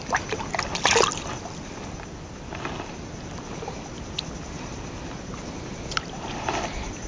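Water splashing as a small needlefish is let go by hand into shallow water: a short splash at the start and another about a second later, then only faint water and handling sounds.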